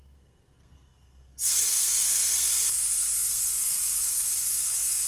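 Air hissing steadily out of a tire's valve stem as the valve core is held open, starting about one and a half seconds in and stopping sharply at the end. The tire is being deflated to trigger the tire pressure monitor sensor relearn.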